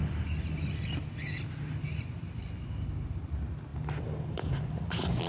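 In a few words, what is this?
RC car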